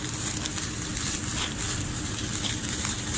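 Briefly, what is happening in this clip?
Small sparkler burning on the ground: a faint, steady fizzing hiss broken by a few sharp crackles.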